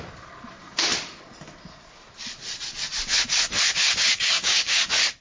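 Two sharp scuffs, then a quick run of rasping rubbing strokes by hand on a workbench surface, about four a second, stopping suddenly near the end.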